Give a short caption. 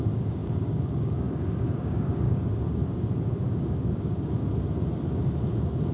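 Airliner cabin noise: a steady low rumble of engines and airflow heard from inside the cabin, with faint steady tones above it and no change in level.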